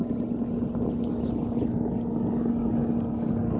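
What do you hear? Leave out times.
A boat motor running steadily.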